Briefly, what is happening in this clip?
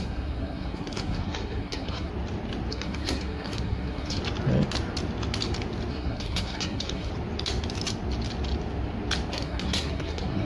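Irregular small plastic clicks and taps from a Transformers Masterpiece MP-26 Road Rage figure's parts being unpegged and shifted by hand as it is transformed from car to robot mode, over a low steady background noise.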